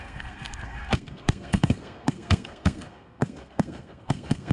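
Canada geese honking overhead, then several shotguns firing in a rapid, ragged volley of a dozen or more shots at the passing flock, starting about a second in.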